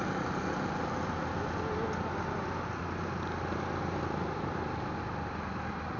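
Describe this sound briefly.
Motorcycle engine running steadily while riding in traffic.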